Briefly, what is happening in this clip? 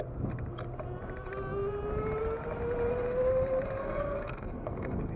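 A vehicle engine accelerating.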